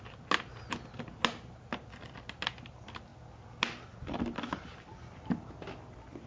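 Irregular light clicks and knocks from an aluminium-framed carrying case being handled and turned over by hand, with a small flurry of knocks midway.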